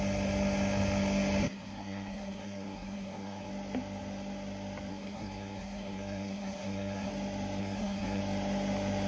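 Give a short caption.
Multipurpose crusher's motor running with a steady hum and a slow regular throb.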